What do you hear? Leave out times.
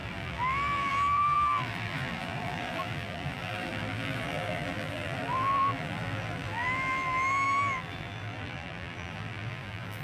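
Baby macaque giving short, arched coo calls again and again, some brief and single, a few longer.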